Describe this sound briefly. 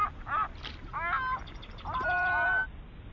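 A quick run of short, nasal, quack-like calls, about eight of them.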